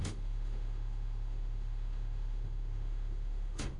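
Truck engine idling steadily, heard from inside the cab, with a short knock about a third of half a second in and a louder thump just before the end.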